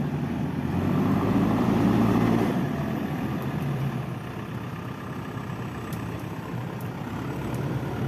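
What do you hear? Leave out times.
JCB 3DX backhoe loader's diesel engine working, its steady low note rising and easing as the load changes.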